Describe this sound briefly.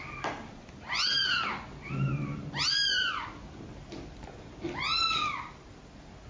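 Newborn kittens crying.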